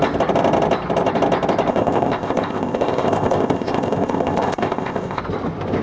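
Steel roller coaster train on its lift hill: a fast, even clatter of the lift chain and anti-rollback ratchet, lighter from about four and a half seconds in as the train nears the crest.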